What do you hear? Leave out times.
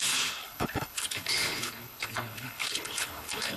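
Hand work among parts in an engine bay: a run of short, sharp clicks and knocks.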